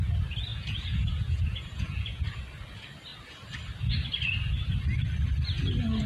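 Small birds chirping and calling repeatedly over gusting wind rumbling on the microphone; the wind drops away briefly about two and a half seconds in.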